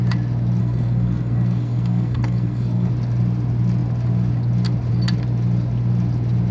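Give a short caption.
A motor running steadily with a low, even hum, with a few light metallic clicks as channel-lock pliers tighten a brass hose bibb onto its threaded pipe.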